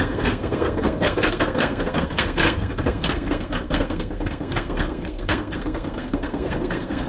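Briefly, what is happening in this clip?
Wheels of a hand trolley rattling and clacking over a stone-tiled floor, an uneven run of clicks over a low rumble.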